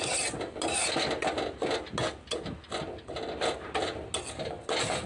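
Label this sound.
spatula scraping pan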